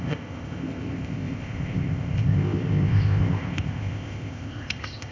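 Low steady background rumble that swells a little in the middle, with a few faint clicks from the camera being handled, one just before the end.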